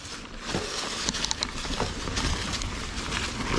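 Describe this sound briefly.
Ibis Ripmo AF mountain bike setting off downhill, its tyres rolling and crunching over dry fallen leaves on singletrack. The noise grows louder as it picks up speed.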